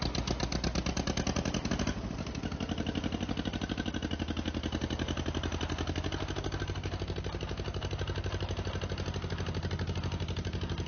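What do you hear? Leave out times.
John Deere 420W tractor's two-cylinder engine running.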